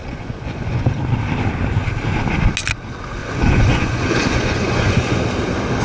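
Small waves washing against the rocks, with wind on the microphone. A pair of sharp clicks comes about three seconds in.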